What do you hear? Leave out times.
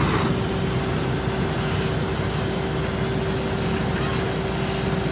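Hyundai dump truck's D8AY diesel engine running steadily while the loaded truck moves slowly, with a steady whine over the engine note.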